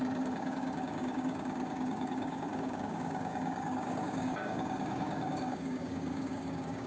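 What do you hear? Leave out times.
Hydraulic shearing machine (ironworker) running, its hydraulic pump motor droning steadily.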